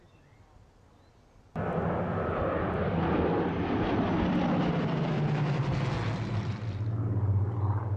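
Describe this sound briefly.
Piston-engined Spitfire and two Hurricanes flying past in a low formation flypast.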